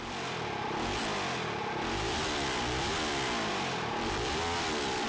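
Predator 212cc Ghost single-cylinder four-stroke engine, built to stage 5 for methanol, running loud through its open aftermarket exhaust. It is blipped so the revs drop and climb again a few times.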